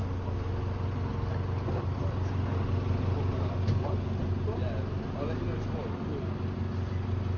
Burgess Road, Southampton, UK - 053 Night bus